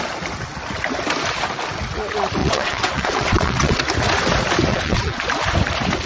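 Water splashing and sloshing against a boat's side as a large stingray held at the gunwale flaps its wings in the water, with irregular slaps throughout and the loudest ones about three and a half seconds in.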